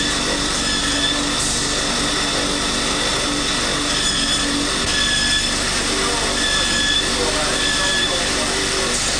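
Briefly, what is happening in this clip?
Glazing wheel running as a steel sheep-shear blade is held against it.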